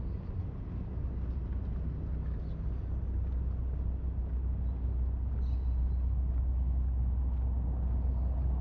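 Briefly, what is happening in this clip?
Street traffic: a steady low rumble.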